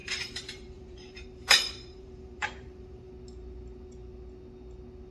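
Metal spoon clinking and tapping against small glass cups as seasoning is measured out: a few sharp clinks in the first three seconds, the loudest near the middle of them, then only faint ticks. A steady faint hum runs underneath.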